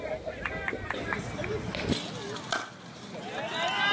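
A sharp crack of a youth bat striking a baseball about two and a half seconds in, with a fainter click a little before it, over faint distant voices.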